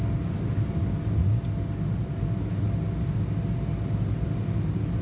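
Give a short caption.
Cabin noise of an Embraer E175 climbing after takeoff: the steady rumble of its wing-mounted General Electric CF34 turbofans and the airflow.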